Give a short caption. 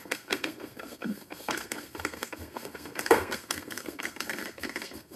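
Rubber eraser scrubbing back and forth on notebook paper, a rapid scratchy rubbing as pencil writing is erased.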